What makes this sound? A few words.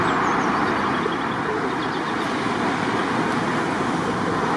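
duck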